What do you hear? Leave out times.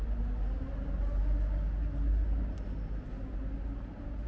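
City street traffic.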